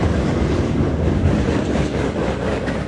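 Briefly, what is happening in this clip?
Freight train boxcars rolling past at close range: a steady, loud rumble of steel wheels on the rails.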